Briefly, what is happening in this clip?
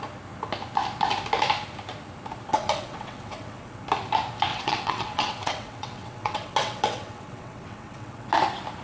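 A spoon scraping and tapping against a plastic cup and the blender jar while spooning blueberry jam in: irregular clusters of light clicks and knocks.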